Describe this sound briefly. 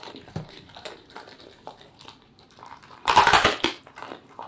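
A Welsh corgi chewing raw chicken: wet crunching and crackling bites.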